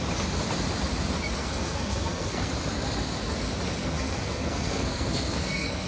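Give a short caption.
Freight train of covered hopper cars rolling past.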